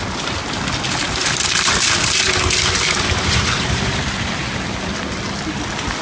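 Outdoor noise on a phone microphone in the rain: a low wind rumble under a hiss of rain and street traffic. A louder rustling stretch comes about one and a half to three and a half seconds in.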